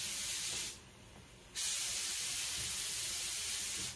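Two bursts of steady hiss, the first ending about a second in and the second lasting about two seconds, each starting and stopping sharply.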